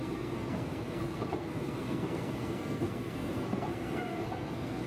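Electric train running along the line, heard from inside the passenger car: a steady rumble of wheels on rails.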